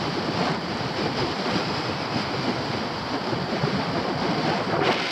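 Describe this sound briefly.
Wind rushing over the camera microphone in paraglider flight, a steady hiss.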